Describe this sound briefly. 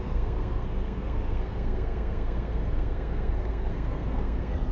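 Scania N230 bus's five-cylinder diesel engine idling steadily at a stop: a deep, even rumble.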